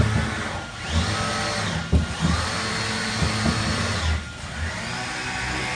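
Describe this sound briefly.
Mitsubishi RV-12SL six-axis industrial robot cycling through its moves at 70% speed.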